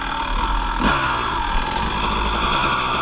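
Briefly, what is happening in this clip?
Dirt bike engine running as the bike rides a rough gravel trail.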